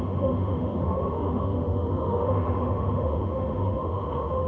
Litvínov, Czech Republic - Kopisty (the inside of the pipes)
Most Basin, North Bohemia
These sounds were recorded in the area of the former village of Kopisty. Kopisty was demolished (in the 70's) to make way for the expanding mines and petrochemical industries. There are many kilometers of pipes in the landscape. There is a black liquid tar flowing inside these pipes. Equipment: Fostex FR2, contact microphones.